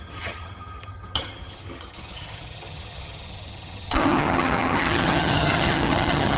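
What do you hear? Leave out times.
Rebuilt six-cylinder petrol engine of a 1943 M8 Greyhound armoured car starting out of gear: a few clicks and a faint high whine.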